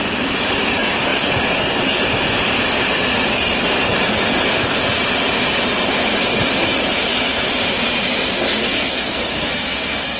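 Passenger coaches of an electric-hauled train rolling steadily past, with a steady hiss of wheels on rail and scattered clicks of wheels over rail joints. It grows slightly quieter near the end as the train moves away.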